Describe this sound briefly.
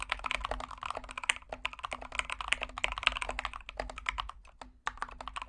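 Fast continuous typing on a GK61X 61-key mechanical keyboard with Tangerine switches lubed with Krytox 205g0 and a foam mod: a dense run of keystrokes.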